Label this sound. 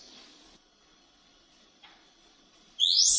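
monkey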